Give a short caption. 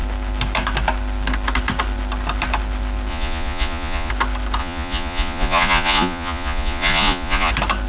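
Keys of an Acorn Electron keyboard being typed in irregular runs, with a couple of short pauses, over a steady low hum.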